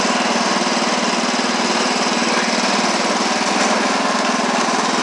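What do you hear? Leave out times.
Wheel Horse 314-8 garden tractor's engine running steadily at a constant speed while the tractor is driven along.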